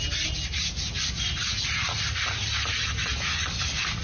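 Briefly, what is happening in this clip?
Elephant's hide being scrubbed by hand.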